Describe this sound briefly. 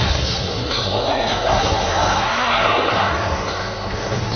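A basketball game on a hardwood court in a large gym: the ball bouncing repeatedly on the floor, with players' shouts echoing through the hall.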